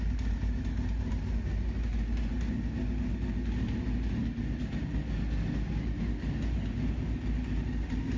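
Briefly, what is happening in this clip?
Honda CBR four-cylinder motorcycle engine idling steadily, running on three cylinders, which the owners put down to dirty, badly adjusted carburettors.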